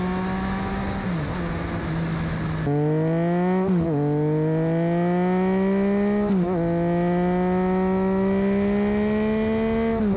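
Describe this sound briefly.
Triumph Street Triple's inline three-cylinder engine pulling on the road, heard from low beside the front wheel with wind and tyre noise.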